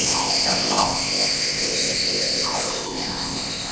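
A steady, high-pitched insect drone, like a chorus of crickets, running on without a break.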